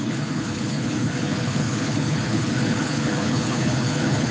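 Kawasaki C-2's twin turbofan engines heard at a distance: a steady, even jet rumble, mostly low, with a faint steady whine above it.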